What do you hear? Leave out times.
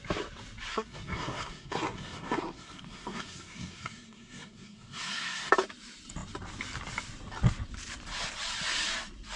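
Long thin wooden rolling pin working flatbread dough on a round wooden board: irregular clicks and knocks of the pin against the board, with rubbing swishes in between.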